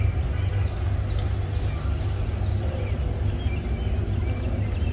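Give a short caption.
Songbird chirping outdoors.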